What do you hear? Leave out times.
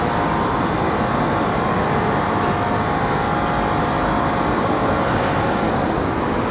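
Steady outdoor city background noise, a continuous hum of distant vehicles.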